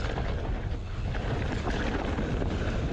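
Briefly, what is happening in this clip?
Wind rushing over the camera microphone of a mountain bike riding dirt singletrack, with the tyres rumbling over the trail and short knocks as the bike goes over bumps.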